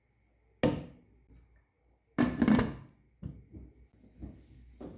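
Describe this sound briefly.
Metal knocks and clatter of a pressure cooker lid being handled and fitted onto the pot.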